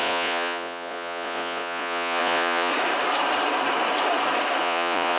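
Steady, loud mechanical running noise of a crane heard from inside its cab, easing slightly about a second in.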